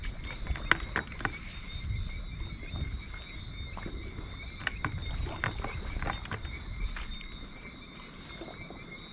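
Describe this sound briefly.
Low rumble of water and wind at a concrete seawall, with scattered small clicks of handling. Over it runs a steady high-pitched trill on two notes.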